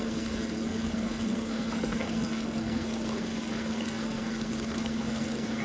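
Electric bow-mounted trolling motor running with a steady, even hum.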